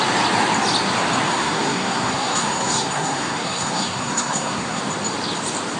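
Two puppies digging in dirt: faint scratching and scraping of paws and snouts in soil, with scattered small clicks of stones and roots.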